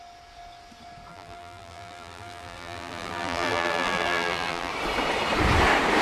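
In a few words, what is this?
freight train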